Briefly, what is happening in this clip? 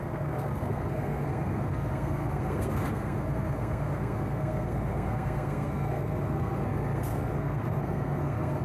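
Big rig truck cab at highway speed.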